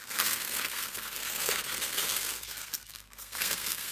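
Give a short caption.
Sharp taps and knocks as a cardboard gift box is handled.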